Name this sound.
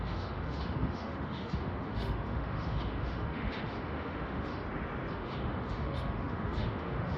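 bird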